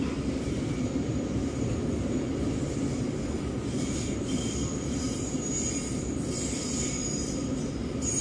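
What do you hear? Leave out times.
Goods train wagons rolling past at steady speed: a continuous rumble of wheels on rail.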